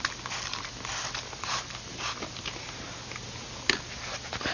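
Trigger spray bottle spritzing bug and smudge remover: four short, faint hissing sprays about half a second apart, then a single light click a little later.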